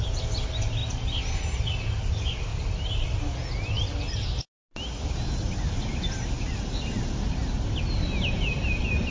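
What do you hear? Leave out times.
Several small birds chirping and calling over a steady low rumble of outdoor background noise.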